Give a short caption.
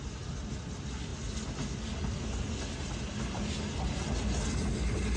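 BR Standard Class 9F 2-10-0 steam locomotive hauling passenger coaches, running past and growing steadily louder as it draws near, with the clatter of its wheels on the rails.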